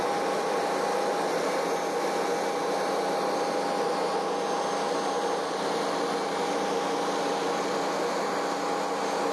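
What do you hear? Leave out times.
Manitex boom truck crane running as it hoists a rooftop package unit: a steady low engine rumble.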